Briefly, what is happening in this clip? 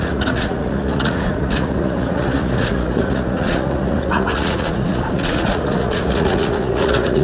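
Steady ambient noise of a large crowded hall, broken by frequent quick sharp clicks and small shuffles.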